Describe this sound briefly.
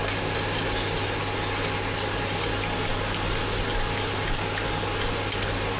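Small hand screwdriver turning a screw into a 3D-printed plastic part.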